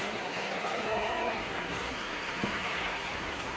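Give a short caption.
City street traffic: a steady wash of noise from passing vehicles, with a few brief steady whines and small knocks mixed in.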